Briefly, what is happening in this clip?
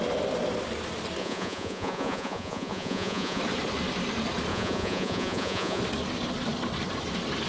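Battered chicken pieces deep-frying in a pot of oil, a steady sizzle and bubbling.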